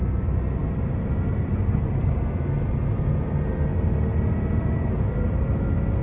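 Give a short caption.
Volvo B12BLE bus's inline-six diesel and ZF automatic gearbox, heard from inside the cabin as the bus pulls away and accelerates.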